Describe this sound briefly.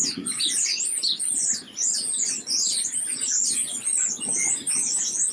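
House finches and sparrows chirping and twittering in a dense, overlapping chorus of short, high calls and quick falling notes.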